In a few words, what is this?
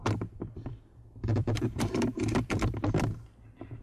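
clicks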